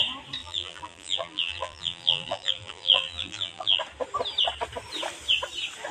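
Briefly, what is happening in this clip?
Farmyard birds calling non-stop.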